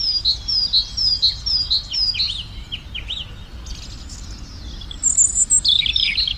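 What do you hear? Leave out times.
Woodland songbirds singing.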